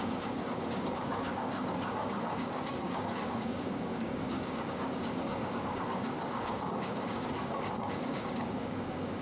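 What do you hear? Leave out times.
A coin scraping the coating off a scratch-off lottery ticket in rapid back-and-forth strokes.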